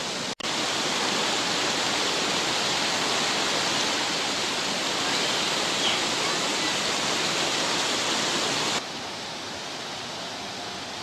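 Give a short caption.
Mountain stream rushing over rocks and boulders, a steady wash of water noise.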